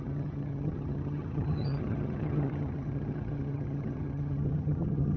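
Komatsu WB146-5 backhoe's 4.5 L four-cylinder turbo diesel (S4D102LE-2) running steadily with a low rumble, louder briefly near the end.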